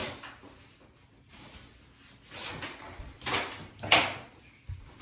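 A few short rustles and knocks of a person moving and handling paper and a phone, the loudest about three and a half seconds in, with a low thump about a second later.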